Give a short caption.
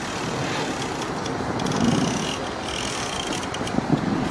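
Battery-powered walking triceratops ride's drive and leg mechanism running.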